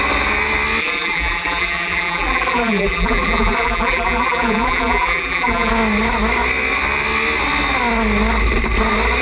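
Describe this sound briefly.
Small open-wheel race car's engine heard from the cockpit.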